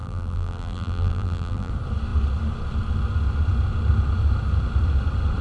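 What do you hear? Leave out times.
Onboard sound of a TVS Apache RTR 160 4V's single-cylinder engine cruising at about 45 km/h: a steady low rumble of engine and road, with wind buffeting the camera microphone.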